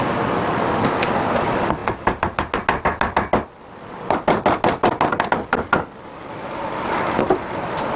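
Soft-faced mallet tapping on glued pallet-wood boards: two quick runs of about a dozen light knocks each, roughly seven a second, with a short pause between them. A steady hiss comes before and after the knocking.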